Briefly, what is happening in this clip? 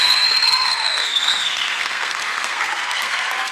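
Concert audience applauding steadily.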